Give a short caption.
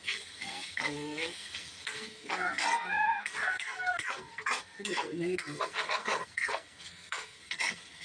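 Spatula scraping and tapping against a stainless steel wok as flaked tuna is stirred in butter, over a sizzle of frying.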